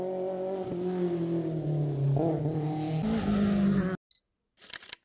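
Rally car engine running hard at high revs, its note stepping down a couple of times and rising again as the car passes close by. The sound cuts off abruptly about four seconds in, followed by a brief crackling click and then silence.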